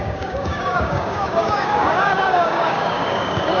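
Boxing arena crowd noise, many voices shouting at once, with occasional dull thumps from the ring.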